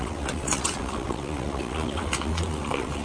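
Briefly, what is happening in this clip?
Close-up eating sounds.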